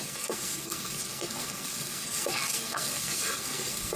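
Large kitchen knife chopping cooked pork on a cutting board: about eight separate knocks at an uneven pace, two close together at the start.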